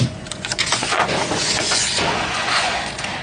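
A picture book's page being turned by hand: faint paper rustling and a swish with a few light taps.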